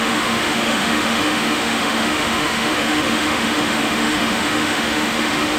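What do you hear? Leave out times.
Wheat flour mill (atta chakki) and its 20 HP electric motor running steadily: a continuous loud whirring with a steady hum.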